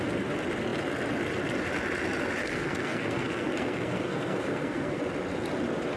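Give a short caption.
Old tinplate toy trains and toy vehicles running on their tin tracks: a steady whirring rattle.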